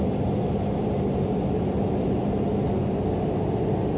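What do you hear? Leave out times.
Cabin noise of a Korail Mugunghwa-ho RDC diesel railcar under way: a steady, loud drone of the underfloor diesel engine and wheels on the rails.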